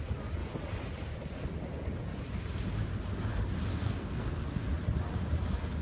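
Wind buffeting the microphone over the rush and splash of water breaking along the hull of a moving boat.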